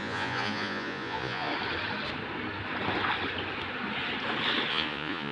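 Water sloshing and splashing around a person's legs as they wade through shallow floodwater, a steady watery rushing.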